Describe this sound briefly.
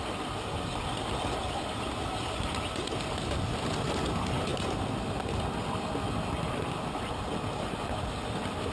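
A 7¼-inch gauge miniature train, pulled by a battery-electric locomotive, running along the track: a steady rumble and rattle of wheels on rails, with scattered clicks.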